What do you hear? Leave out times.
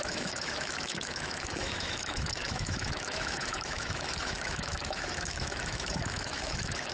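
Spring water falling in a thin stream from a mossy rock into a pond, a steady trickling splash.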